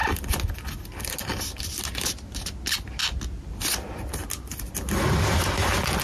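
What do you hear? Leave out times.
Paper and plastic being cut, torn and handled close up while preparing stickers for the shop: a run of sharp snips, tears and crinkles.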